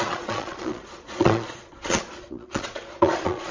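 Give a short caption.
Borax powder being shaken out of its cardboard box into a stainless steel mixing bowl. The box is tapped and jostled in irregular knocks and rustling scrapes.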